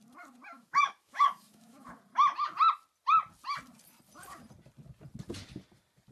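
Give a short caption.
Kooikerhondje puppy barking in play.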